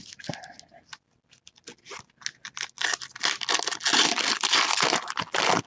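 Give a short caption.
Foil trading-card pack wrappers tearing and crinkling as packs are ripped open, a run of short crackling rustles with cards being handled.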